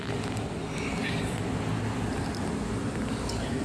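Steady rushing hum of rooftop air-conditioning units running, with a few faint knocks from climbing an aluminium ladder.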